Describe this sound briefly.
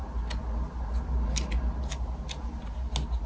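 Rattan reed strands rubbing and clicking as they are woven into the rim of a small rattan plate.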